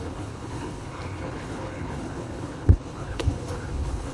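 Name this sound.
thump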